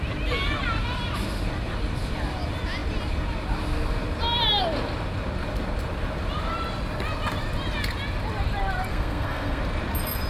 板橋石雕公園, Banqiao Dist., New Taipei City - in the Park
in the park, Children are Playing, Sound from the construction site